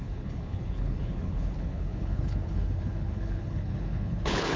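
Low, steady rumble of road and engine noise inside a Mitsubishi Pajero Sport's cabin as it drives. About four seconds in, this cuts abruptly to a loud, even hiss of heavy rain on the car's windshield and body.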